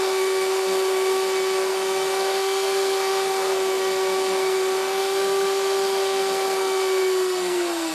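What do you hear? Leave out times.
3D-printed centrifugal compressor, its small impeller spun by a draft-inducer motor on a variable frequency drive, running at high speed with a steady whine over a rush of air.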